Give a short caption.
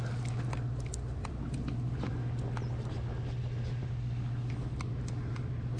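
Steady low drone of a sportfishing boat's engine, with scattered clicks and knocks from a conventional fishing reel being cranked and handled as line is wound in on a hooked bluefin tuna.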